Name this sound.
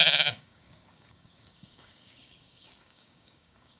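sheep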